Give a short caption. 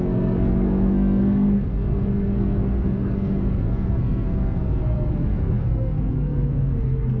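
VW Golf 7.5 GTI TCR's turbocharged 2.0-litre four-cylinder engine, heard from inside the cabin, pulling hard on a fast track lap.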